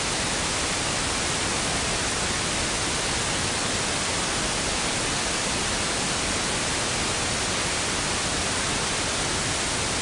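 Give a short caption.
Steady static hiss, even and unchanging, strongest in the high frequencies: the noise carried by a courtroom audio feed while the court's sound is muted.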